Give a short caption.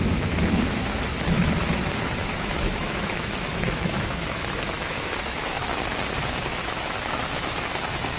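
Heavy rain pouring steadily.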